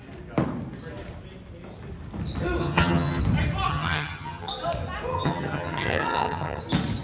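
A volleyball being struck several times during a rally, with sharp hits echoing in a large gymnasium. Players' voices call out over the play, busier in the second half.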